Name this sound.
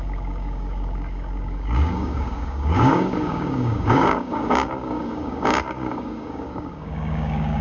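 car engine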